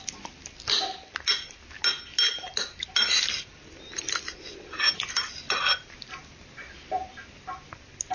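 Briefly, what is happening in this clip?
Close-miked chewing of a chicken-and-tofu dish.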